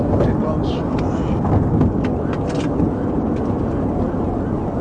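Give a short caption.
Cabin noise of a state patrol cruiser in a high-speed pursuit: a steady rush of road and wind noise.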